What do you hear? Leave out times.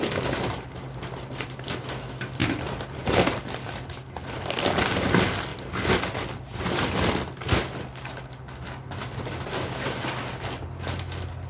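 Brown kraft paper and plastic wrapping crinkling and rustling in irregular bursts as a freshly chromed bumper is unwrapped, with a few sharp clicks.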